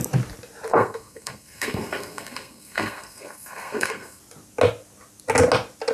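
A multimeter set down on a workbench and its test leads handled and plugged into terminal sockets: scattered light clicks and knocks about once a second, with a quick cluster of them near the end.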